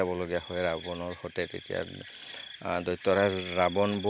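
A man talking over a steady, high-pitched chirring of insects, likely crickets.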